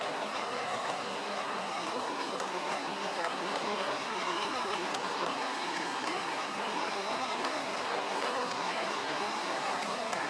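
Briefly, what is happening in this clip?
Model train running round a curve of track, giving a steady running noise of wheels on the rails and the locomotive's motor.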